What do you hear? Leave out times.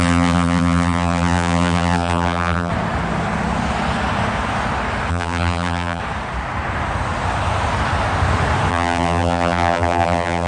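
Steady motorway traffic: tyre noise and engines of lorries and cars passing close by, swelling as each vehicle goes past.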